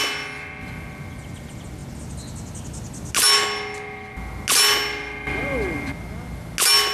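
Four shots from a .25-calibre Benjamin Gunnar regulated PCP air rifle, a few seconds apart. Each is a sharp crack followed by a metallic ring that fades within about half a second.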